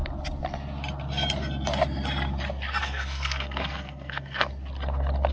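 Foil MRE retort pouch crinkling and scraping as it is squeezed and folded to push the chilli con carne out into a metal pot, in many short irregular crackles.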